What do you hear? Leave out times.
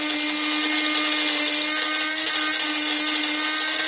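Cuisinart electric burr coffee grinder grinding coffee beans at a drip-grind setting.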